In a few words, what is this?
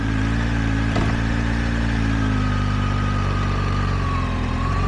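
motorcycle engine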